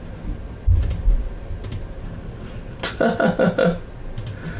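A few single, well-spaced clicks of a computer mouse, with a low thump about a second in. A short stretch of muttered voice comes around three seconds in.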